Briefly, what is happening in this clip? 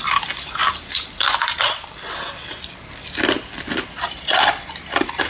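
Hard, clear ice being bitten and chewed: sharp, irregular crunches and cracks as pieces are snapped off the edge of a thick ice slab and crushed between the teeth.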